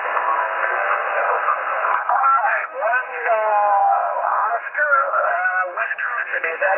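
Ham radio transceiver's speaker hissing with band noise for about two and a half seconds, then another station's voice coming through it. The voice is thin and narrow-band over the hiss, as the distant operator replies with their exchange.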